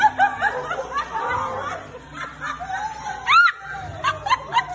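People laughing in a run of short high-pitched giggles, with one higher squeal of laughter a little past halfway through.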